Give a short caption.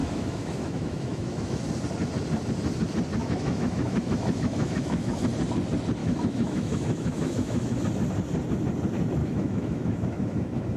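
Steam locomotive working hard at the head of a passenger train, its exhaust beating in a fast, steady rhythm.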